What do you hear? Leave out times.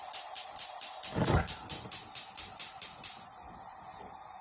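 Gas hob burner lit by its spark igniter.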